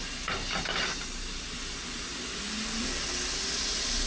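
Hot cooking oil hissing in a wok as it heats, the hiss growing louder toward the end, with a few taps of a wooden spatula against the pan in the first second.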